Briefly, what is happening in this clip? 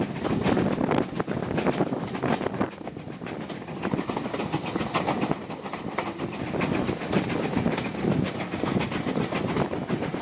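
Train carriage running at speed, heard from an open window: a steady rumble and clatter of wheels on the track with rushing air.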